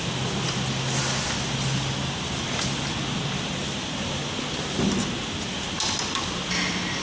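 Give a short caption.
Irregular metallic clinks and rattles of hand tools and a steel timing chain being unbolted and worked off the front of a diesel engine.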